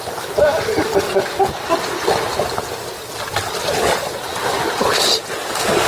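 A dog jumping into shallow sea water, with a brief splash near the end, over a steady wash of water.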